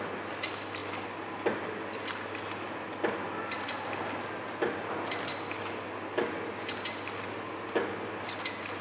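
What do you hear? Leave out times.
ATM-320L automatic liquid sachet packing machine running.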